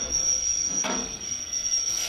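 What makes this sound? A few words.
whistling tone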